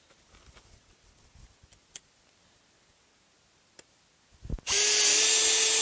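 Hilti cordless screwdriver motor running at a steady speed for about two seconds near the end, pressed into an aluminium Bimini-top tube. Before it, a few faint clicks from handling screws.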